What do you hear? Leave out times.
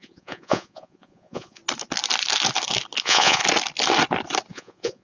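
A plastic trading-card pack wrapper being torn open and crinkled in the hands.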